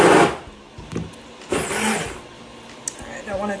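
Stick blender run in two short pulses in a small cup of thick goat milk soap batter, the first for about half a second at the start and a second around two seconds in. The pulses are kept brief so the batter doesn't get too thick.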